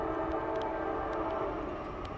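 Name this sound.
train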